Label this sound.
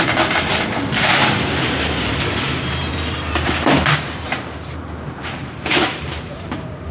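bowls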